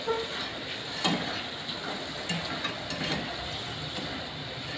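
Potato chips deep-frying in hot oil in a steel pot, a steady sizzle, with a few sharp clicks as a wire skimmer turns them against the pot.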